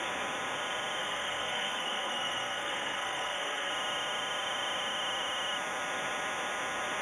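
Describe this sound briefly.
Shortwave radio receiver static: a steady hiss with several steady whistles at different pitches layered over it, a few of them starting and stopping along the way.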